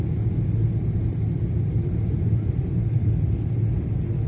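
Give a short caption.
Steady low roar of the airliner's turbofan engines and rushing air, heard inside the passenger cabin during the climb after takeoff.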